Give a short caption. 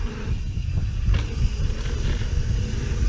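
Wind buffeting the microphone of a Trek Slash 9.9 full-suspension mountain bike descending a dirt trail at speed, over tyre noise on the hardpack, with a few sharp knocks and rattles from the bike.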